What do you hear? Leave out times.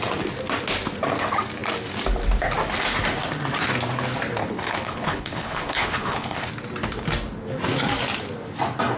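Sealed cardboard trading-card boxes being handled, stacked and set down on a table, giving irregular taps and knocks, mixed with crinkling of plastic wrap and a foil pack.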